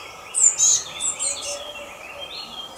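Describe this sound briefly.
Small songbirds calling: clusters of sharp, high call notes a few times, over a continuous background of softer bird chatter and steady ambient noise.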